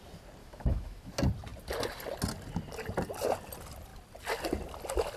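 A string of knocks and thuds on a bass boat, the loudest about half a second in, with water splashing as a hooked pike is played beside the boat and a landing net is swung out.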